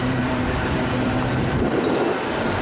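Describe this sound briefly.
Light rail train's electric drive humming, with railroad crossing bells ringing in the background.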